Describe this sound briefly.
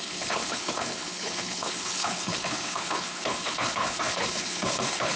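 Seared oxtails and chopped green onions sizzling as they are tipped off a metal sheet pan into a hot stainless stockpot. A quick run of knocks and clatters from the pan.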